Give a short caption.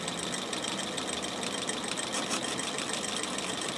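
Atlas 618 bench lathe running steadily under its motor and belt drive, the four-jaw chuck spinning on the spindle.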